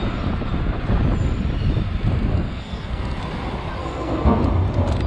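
Mountain bike ridden fast over pavement, heard on a handlebar-mounted camera: a steady low rumble of wind buffeting the microphone together with tyre and frame rattle from the road surface.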